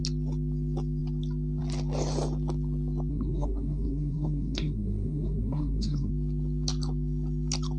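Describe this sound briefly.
A person chewing and crunching food (chili-dressed Chinese cabbage leaves and noodle soup).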